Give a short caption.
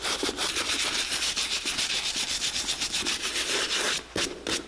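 Boot laces being pulled out through the metal eyelets of a leather work boot.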